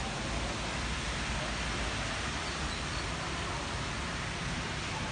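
Steady heavy rain, a dense even hiss.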